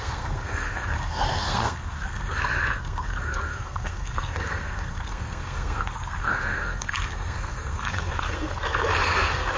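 Water swishing and sloshing as bamboo-framed push nets are swept through waist-deep river water by wading fishermen. The swishes repeat softly, with a louder one near the end.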